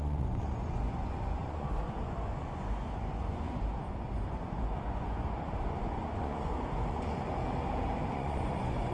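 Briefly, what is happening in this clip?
Ganz ICS articulated tram pulling away and rolling over curved track and switches.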